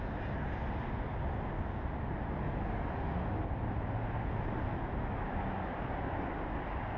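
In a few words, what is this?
traffic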